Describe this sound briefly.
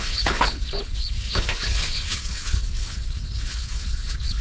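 Outdoor ambience.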